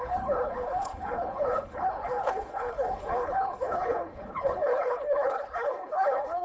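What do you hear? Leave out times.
A pack of lion hounds baying and bawling without a break, many voices overlapping, as they hold a mountain lion treed.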